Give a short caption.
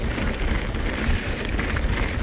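Steady wind rush over the microphone with rolling tyre noise from a mountain bike riding fast down a dirt trail, heaviest in the low rumble.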